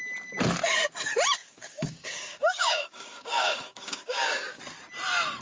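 A woman's frightened gasps and short high squeals in quick succession, with heavy breathing between them. A loud thump comes about half a second in.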